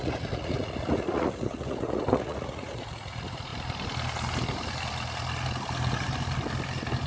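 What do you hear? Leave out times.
International tractor engine running steadily as the tractor is driven slowly around, with occasional short knocks.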